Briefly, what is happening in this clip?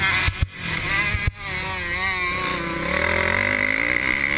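Motocross dirt bike engine revving up and down over and over as it is ridden hard round the track, shifting and throttling between jumps and turns, with wind noise.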